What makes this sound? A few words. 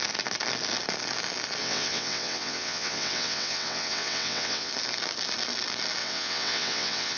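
welding arc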